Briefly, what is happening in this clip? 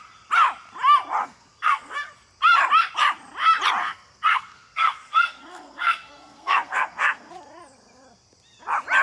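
Several Pomeranians barking at a deer.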